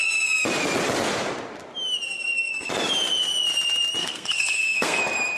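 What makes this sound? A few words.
fireworks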